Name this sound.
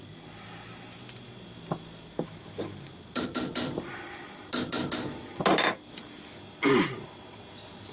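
hammer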